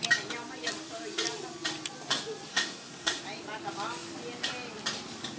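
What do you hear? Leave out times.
Noodles stir-frying in a wok.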